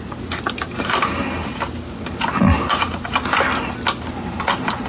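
Scattered light plastic clicks and taps from the shell and base of a Microsoft Surface Precision Mouse being handled and pressed together during reassembly, with one duller knock about two and a half seconds in.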